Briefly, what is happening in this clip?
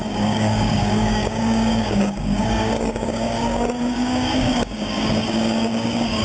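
Honda Civic Type-R rally car's four-cylinder engine pulling hard on a stage, revs rising and falling with gear changes and lifts for corners.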